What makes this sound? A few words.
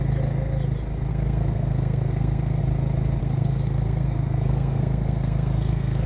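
engine hum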